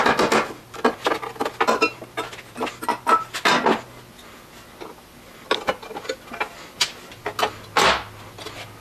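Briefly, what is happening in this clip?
Metal engine parts and hand tools clinking, knocking and scraping as an early 1920s Willys Knight sleeve-valve engine is taken apart: irregular clicks and clatter.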